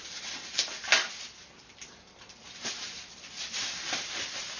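Crinkling and rustling of clear plastic wrapping as a laptop battery is unwrapped by hand, with a few sharper crackles, the loudest about a second in.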